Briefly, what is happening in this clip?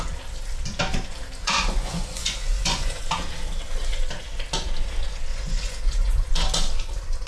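A spatula stirring chunks of meat and tripe through a thick, oily pepper sauce in a stainless steel pot: wet squelching with irregular scrapes and knocks against the pot.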